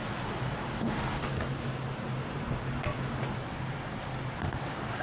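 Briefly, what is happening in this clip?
Steady low hum of kitchen room tone, broken by a handful of short, sharp clicks and taps from utensils and containers.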